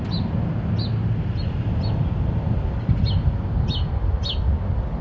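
A bird calling with short, high chirps repeated every half-second to a second, over a low steady background rumble.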